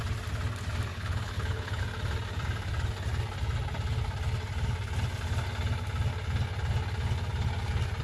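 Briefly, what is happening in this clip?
John Deere 5036D tractor's three-cylinder diesel engine running steadily while pulling a trolley loaded with sugarcane.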